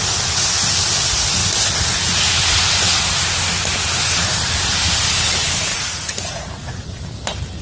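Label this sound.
frying food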